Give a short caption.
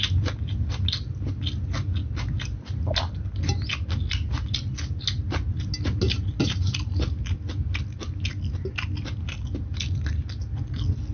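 A person chewing rice and egg curry eaten by hand, with many wet mouth smacks and clicks, over a steady low hum.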